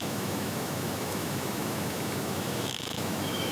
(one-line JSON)
{"title": "Mikisew Provincial Park, Canada - Pine sawyer beetle", "date": "2016-07-19 20:00:00", "description": "Sawyer beetle larva chewing on a dead pine tree. Recording begins at some distance and gradually approaches the sound source. Beetle larva not seen. Zoom H2n with EQ and volume postprocessing.", "latitude": "45.82", "longitude": "-79.51", "altitude": "365", "timezone": "America/Toronto"}